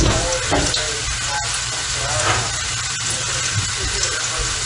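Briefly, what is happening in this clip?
Kitchen faucet running off to one side, a faint steady hiss of water into the sink.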